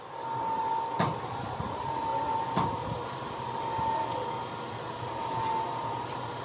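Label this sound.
machine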